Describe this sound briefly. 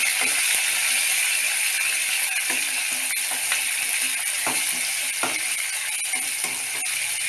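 Sliced onions sizzling in hot oil in an aluminium kadai, the hiss slowly dying down.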